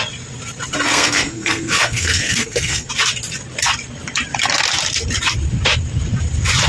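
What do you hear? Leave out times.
Thick tomato spaghetti sauce simmering in a pot.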